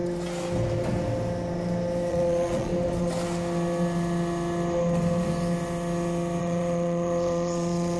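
Hydraulic power unit of a vertical metal-chip briquetting press running with a steady hum, with a couple of brief faint knocks over it.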